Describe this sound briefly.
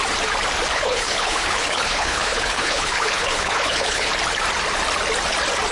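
Stream water running steadily, full of tiny splashes and trickles.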